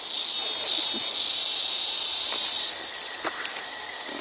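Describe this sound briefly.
Insects buzzing in chorus.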